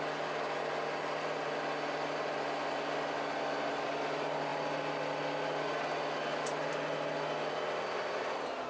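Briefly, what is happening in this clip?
Kubota 75 hp tractor's diesel engine running at a steady pace, heard from inside the cab while driving.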